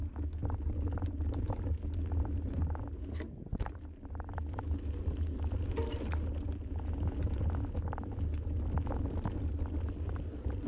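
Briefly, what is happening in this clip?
Mountain bike descending a steep, rough dirt single track: a constant low rumble of tyres and wind on the on-bike microphone, with frequent rattles and knocks from the bike jolting over roots and rocks.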